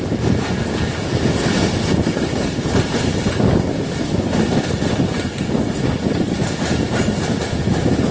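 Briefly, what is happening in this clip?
Mehran Express passenger coach running along the track, heard from the side of the moving coach: a steady rumble of wheels on rails with a rapid clickety-clack of wheels over rail joints.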